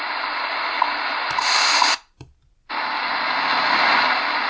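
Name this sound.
shortwave radio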